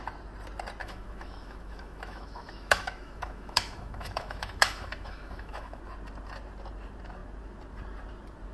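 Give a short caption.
Hard plastic clicks and light handling rattles as the battery compartment cover of a battery-powered plastic toy cow is fitted and pressed shut.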